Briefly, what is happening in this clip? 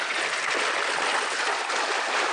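Gravel bikes' wheels splashing through a shallow, stony stream.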